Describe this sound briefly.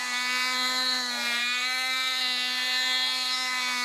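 Tiny glow-fuel two-stroke model engine of an old Cox toy race car running at full speed. It makes a steady, high-pitched buzz whose pitch wavers slightly up and down as the car drives.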